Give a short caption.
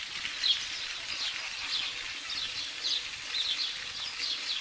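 Many small birds chirping at once, a dense, continuous chatter of short high chirps, with a faint steady hum underneath.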